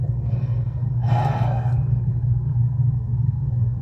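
A woman sighs once, a soft breathy exhale about a second in, over a steady low hum.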